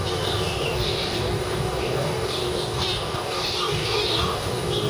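Birds calling outdoors: high chirping comes and goes, and from about three seconds in a run of about six short, evenly spaced notes is heard. Underneath is a low rumble.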